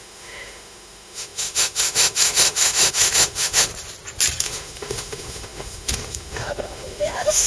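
Bow saw cutting through a branch for firewood: rasping push-and-pull strokes at about four a second, starting a little under one and a half seconds in and loudest over the next three seconds, with one sharp knock about halfway, then continuing more softly.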